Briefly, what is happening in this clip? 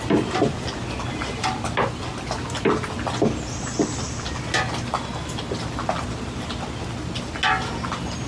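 Hand wrench clinking and ticking against a car's exhaust pipe and muffler clamp as bolts are worked from underneath: scattered, irregular metal clicks.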